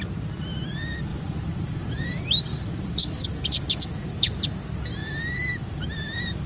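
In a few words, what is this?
macaque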